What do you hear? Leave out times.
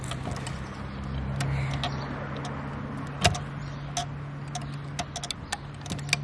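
Clicks and clatter of a die-cast toy front loader garbage truck being worked by hand: its front forks lifting a toy dumpster and the dumpster's lid flipping open as it tips.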